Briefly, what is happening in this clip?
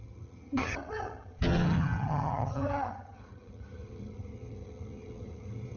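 Blows in a staged fistfight.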